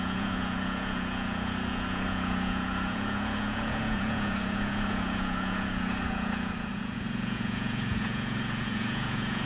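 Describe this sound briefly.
ATV engine running under throttle as it climbs over a rocky dirt trail, its note rising and falling with the throttle.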